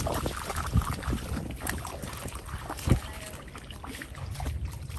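A dog wading through a shallow creek, its legs splashing and sloshing the water in irregular bursts. A couple of low thumps stand out, the strongest just before three seconds in.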